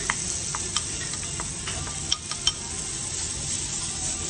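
Okonomiyaki batter sizzling on a hot flat-top griddle: a steady hiss broken by a few sharp clicks.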